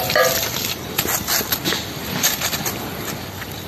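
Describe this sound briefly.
Light clinks and knocks of metal cookware being handled over a campfire, a few short ringing clinks scattered through.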